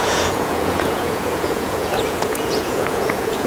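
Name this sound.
birds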